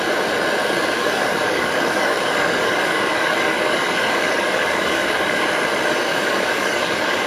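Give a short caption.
MSR Dragonfly white-gas stove burning steadily at full pressure, its fuel bottle pumped up with about 50 strokes: a really loud, even rushing noise.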